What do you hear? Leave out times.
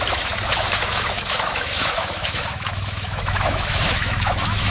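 Water splashing and trickling as an elephant is bathed, with many small splashes over a steady low rumble.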